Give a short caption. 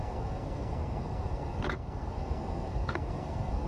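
Steady rush of a river running over rocks and rapids.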